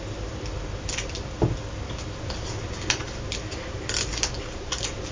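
Light rustling and small clicks of cardstock pieces being handled and pressed together on a tabletop, with a short crinkly rustle about four seconds in.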